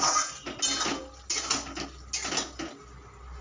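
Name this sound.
spatula and pan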